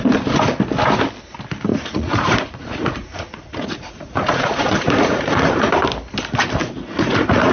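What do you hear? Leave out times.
Rustling and handling noises close to the microphone.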